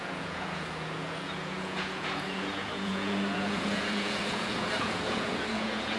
L'Aquila, Villa Comunale - 2017-05-22 09-Villa Comunale
L'Aquila AQ, Italy, 22 May 2017, 15:57